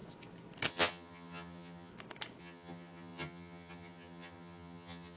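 Fingers handling adhesive tape and the video-cable connector on a laptop LCD panel: faint rustling with scattered small clicks, two sharper clicks about a second in.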